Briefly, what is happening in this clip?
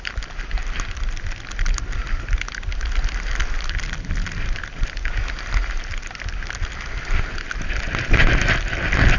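Skis running through deep powder snow, with snow spray pattering against the helmet camera and wind rumbling on the microphone.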